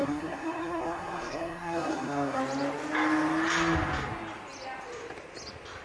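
A steady engine hum, wavering slightly in pitch. A short rush of noise at its loudest about three seconds in, then the hum stops about three and a half seconds in.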